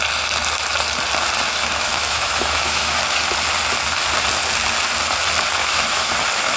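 Diced food frying in a titanium pan over a paraffin-wax buddy burner: a steady sizzle with a faint pop about half a second in.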